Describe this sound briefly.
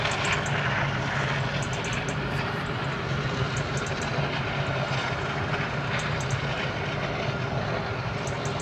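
Steady industrial roar from a coal-fired power station: a continuous rushing noise with a low hum underneath.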